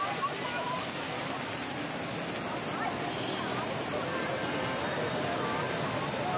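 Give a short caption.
Steady rushing and splashing of floor-level fountain jets spraying onto wet paving, with crowd voices and children's chatter mixed in.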